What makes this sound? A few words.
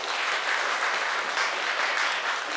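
audience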